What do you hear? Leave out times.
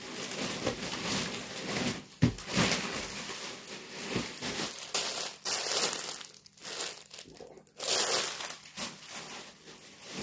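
Plastic clothing packaging crinkling and rustling as it is handled and pulled open, in irregular bursts with a few short pauses.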